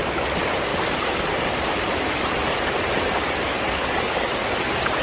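Steady rush of river water flowing past.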